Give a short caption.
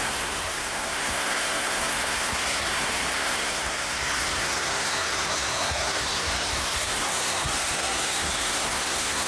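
Steady rushing noise of a waterfall, growing gradually louder.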